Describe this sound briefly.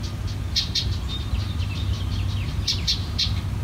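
House wrens calling.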